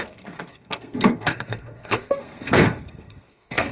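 A string of sharp clicks and clunks from working a pickup truck's hood latch and hood, with one louder clunk about three seconds in.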